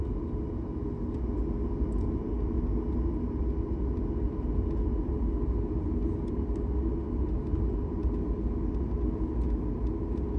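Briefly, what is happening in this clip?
Steady low rumble of an airliner cabin while the plane taxis, its jet engines at low power with a faint steady whine. A few light knocks come through at intervals.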